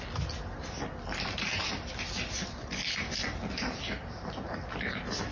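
Two Boston terriers chewing and scuffling on a hardwood floor: faint, irregular scratchy crunches and clicks of teeth and claws.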